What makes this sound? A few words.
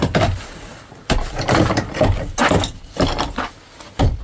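knocking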